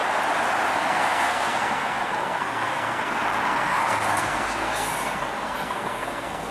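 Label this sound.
fire engine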